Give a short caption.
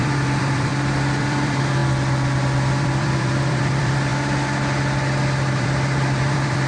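Telescopic forklift (telehandler) engine running at a steady speed, an even, unchanging hum.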